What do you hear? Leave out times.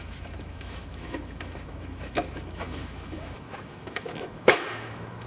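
Plastic timing belt cover being worked loose and lifted off the engine by hand: irregular knocks, clicks and rattles of hard plastic against metal.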